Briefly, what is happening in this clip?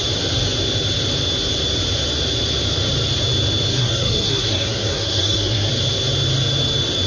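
F/A-18 jet engine noise heard from inside the closed cockpit: a steady, even rumble under a constant high-pitched whine.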